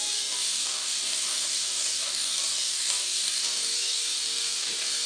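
Garlic-butter paste frying in a hot nonstick pan, giving off a steady sizzling hiss with rising steam.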